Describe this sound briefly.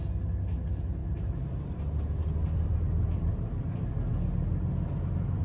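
City bus diesel engine running steadily as the bus moves off, heard from inside the cabin.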